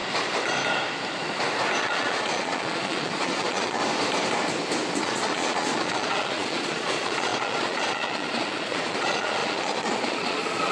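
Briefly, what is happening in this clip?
Seibu 20000 series electric train pulling into the platform and slowing, its wheels clicking and clattering over rail joints and points.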